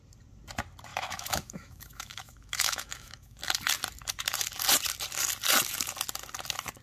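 Foil wrapper of an Upper Deck Series 2 hockey card pack crinkling and tearing as it is opened by hand, a run of crackles that is loudest in the middle.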